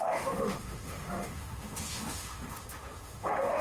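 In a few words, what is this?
dog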